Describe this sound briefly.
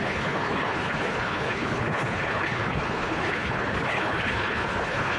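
Intermodal freight train's container wagons rolling past close by, wheels rumbling and clacking over the rail joints.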